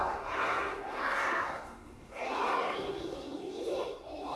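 Many young children's voices together in two loud stretches, with a short break about two seconds in.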